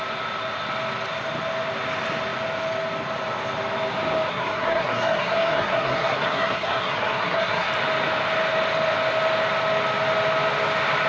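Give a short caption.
TGM6D diesel-hydraulic shunting locomotive hauling tank wagons: a steady engine and transmission whine over a running drone, growing louder as it approaches.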